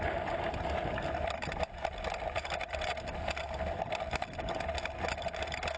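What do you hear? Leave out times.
Trek Fuel EX8 full-suspension mountain bike riding over a rough, rocky dirt singletrack, heard through a camera on the seat post: steady tyre noise on dirt with frame and chain rattle.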